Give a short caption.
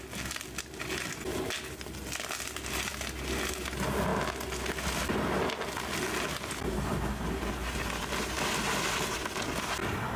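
Hands crushing blocks of dyed gym chalk, with continuous crunching and crackling as the blocks crack and crumble into powder.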